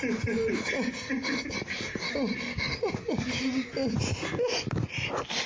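Children's wordless vocal noises, with shouts, grunts and snickers in short bursts and scattered knocks.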